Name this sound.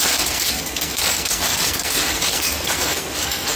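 chip bag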